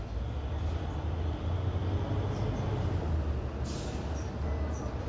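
Cabin of a King Long city bus pulling away and running at low speed: a steady low engine and road drone, with a short high hiss about three and a half seconds in.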